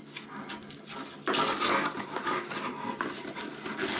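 Hands handling a stainless steel mechanical kitchen scale: light metal clinks and knocks, then a denser noisy rubbing and scraping from about one and a half seconds in, loudest near the end.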